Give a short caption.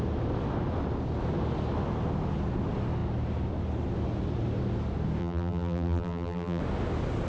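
A crew boat's engines running steadily at cruising speed, a low even drone, with wind buffeting the microphone and water rushing past the hull.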